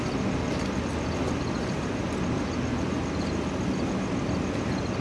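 Steady low rumble of an idling engine, unchanging in level, with no speech over it.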